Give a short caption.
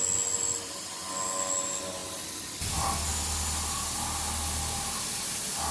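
A UDM-2216 three-axis CNC machining center milling a steel mold component: the cutter makes steady, changing tones against the hiss of coolant or air spray.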